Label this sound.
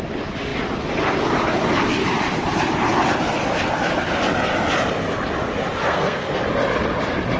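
jet airliner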